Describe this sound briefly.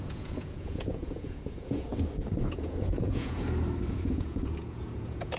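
Low rumble inside a Volkswagen Vento TSI's cabin as it drives slowly.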